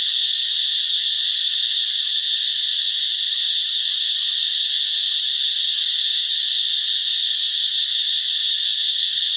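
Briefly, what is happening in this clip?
A dense, steady, high-pitched chorus of calling insects or frogs, a continuous shrill drone that holds the same level throughout.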